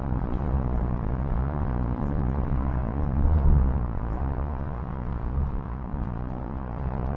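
Steady low outdoor rumble, swelling briefly about three and a half seconds in.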